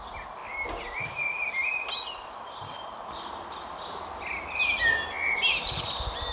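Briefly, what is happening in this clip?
Several songbirds chirping and singing, quick repeated high chirps and short warbling phrases, over a steady outdoor background hiss.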